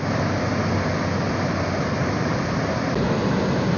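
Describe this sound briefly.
Waterfall rushing: a steady, even wash of falling water, broken by three brief drop-outs where shots are cut together.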